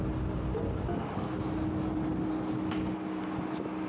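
Steady hum of a running engine with a constant low drone, plus a few light knocks and clicks about a second in and again near the end.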